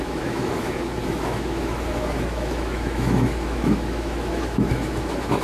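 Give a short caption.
Graphite pencil scratching across paper as a letter outline is drawn, over a steady low hum.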